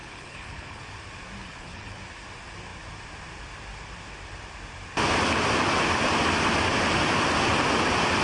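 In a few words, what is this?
falling water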